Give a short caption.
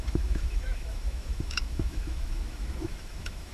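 Wind rumbling on a helmet-mounted GoPro's microphone, with scattered light clicks and knocks of climbing gear such as ice axes and crampons.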